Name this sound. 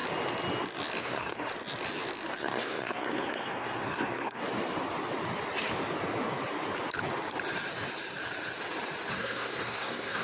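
fishing reel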